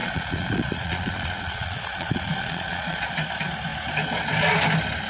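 A loader's diesel engine idling, a steady rumble with a brief louder moment near the end.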